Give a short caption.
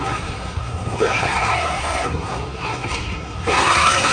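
Axial Bomber RC rock crawler's electric motor and gears whining as it climbs rock.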